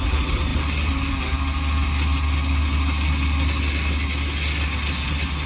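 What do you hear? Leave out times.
Greenworks 80V cordless brushless tiller running.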